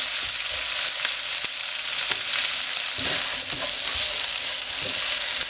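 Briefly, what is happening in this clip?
Oil sizzling steadily in a non-stick pan as sliced vegetables are stir-fried, with a spatula scraping and knocking against the pan now and then.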